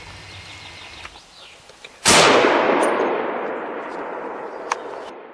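A single hunting rifle shot about two seconds in, its report echoing and slowly dying away over the next few seconds: the shot that drops a roe buck. A short sharp click follows a couple of seconds after the shot.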